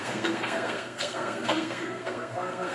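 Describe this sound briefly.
Bowman Chrome trading cards being handled and slid one behind another in the hands, a faint rustle with a few light card clicks.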